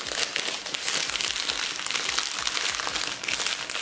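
Thin clear plastic wrapper being peeled off a laptop and crumpled in the hand: continuous crinkling and crackling.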